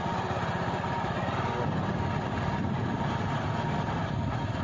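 Small motorcycle engine running at a steady speed while riding, its rapid even firing pulses under a haze of road and wind noise.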